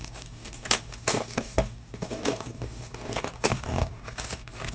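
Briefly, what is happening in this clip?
Foil wrappers of Panini Illusions football card packs crinkling and tearing as they are ripped open, with irregular sharp crackles and clicks of handling throughout.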